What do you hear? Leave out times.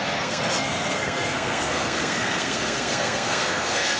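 Boeing 717 on landing approach, its two rear-mounted Rolls-Royce BR715 turbofans growing steadily louder as it nears.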